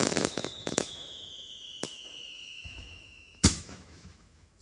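Fireworks: a burst of crackling at the start, then a whistle that slowly falls in pitch for about three seconds and ends in a sharp bang. Two more sharp bangs follow about a second apart.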